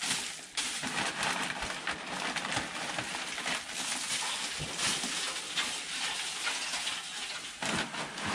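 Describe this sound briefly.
Irregular scraping and rustling as old bedding is cleaned out of a chicken pen.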